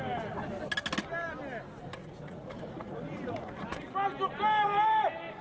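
Men shouting across an outdoor football pitch, with a long drawn-out shout near the end and a brief rattling burst about half a second in.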